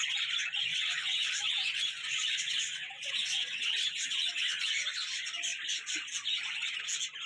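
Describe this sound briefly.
Many caged lovebirds and other small parrots chirping at once in a dense, constant high chatter.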